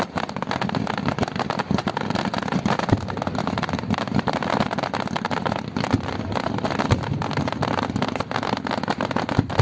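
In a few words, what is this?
fireworks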